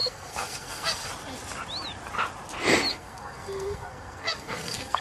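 A flock of geese calling in the distance: many short, overlapping honks bending up and down in pitch, with one louder sound about two and a half seconds in.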